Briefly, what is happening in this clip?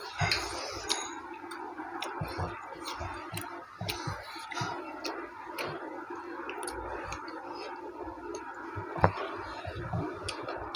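Eating sounds: two people chewing chicken curry and rice eaten by hand, with many small irregular clicks and smacks of mouths and fingers over a low steady hum.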